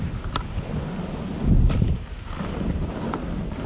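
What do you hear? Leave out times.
Wind noise on the microphone of a ski-pole-mounted GoPro, surging in uneven gusts, over a steady hiss of skis sliding on packed snow.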